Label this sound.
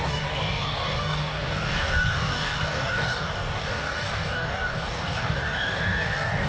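jet engine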